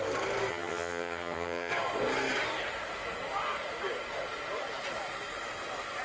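Indistinct chatter of several people talking at once, louder about one and a half seconds in, over a low steady hum.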